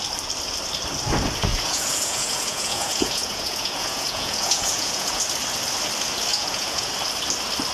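Rain falling steadily, a constant high hiss, with a few faint drips and ticks of water.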